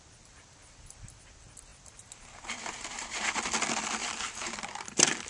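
Dog treats rattling inside a plastic bottle as it is shaken for about two seconds, then a sharp clatter as the bottle is tossed and hits the ground about five seconds in, with the treats rattling briefly after.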